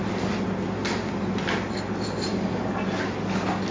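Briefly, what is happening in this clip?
Chef's knife scoring the fat of a bone-in ham on a wooden cutting board.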